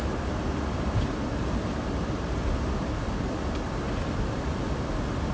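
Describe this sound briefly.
Vehicle driving along: a steady low rumble of engine and road noise.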